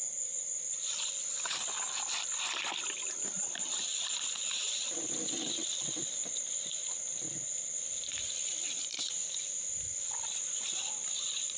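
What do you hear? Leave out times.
Night insect chorus: a steady high cricket trill, over a fainter lower steady drone, broken by rustling and a few sharp clicks.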